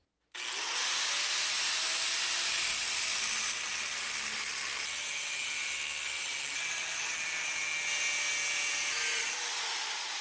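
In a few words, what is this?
angle grinder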